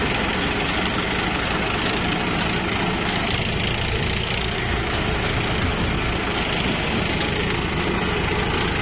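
Farm tractor's diesel engine running steadily, heard from on board the moving tractor and trailer.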